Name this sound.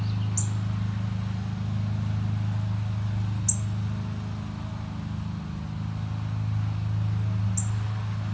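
northern cardinal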